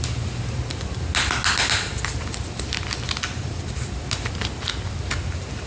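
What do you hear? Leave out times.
Small plastic lids and caps of slime-topping containers clicking as they are handled.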